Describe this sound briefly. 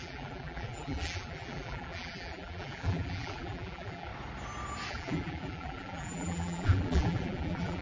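Heil front-loading garbage truck reversing.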